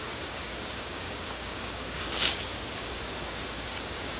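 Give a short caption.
Cord being pulled and wrapped around birch poles in a lashing.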